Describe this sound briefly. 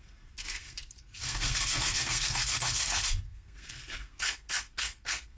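Small metal pepper mill grinding wheel rubbed on sandpaper to take off the burrs left by filing.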